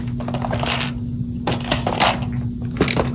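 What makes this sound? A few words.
handling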